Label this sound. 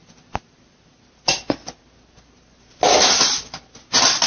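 cup and paper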